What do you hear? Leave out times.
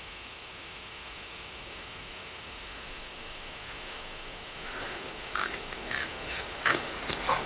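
Steady high-pitched insect drone.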